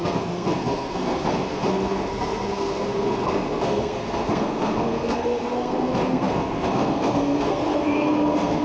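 A London Underground District line D78 stock train passing through a station without stopping: a steady rail rumble with scattered wheel clicks over rail joints, and a motor whine that slowly rises in pitch.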